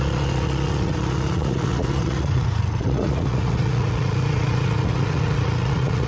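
Motor vehicle engine running at a steady speed, heard loud from on board the moving vehicle, with a few knocks and rattles between about one and a half and three and a half seconds in.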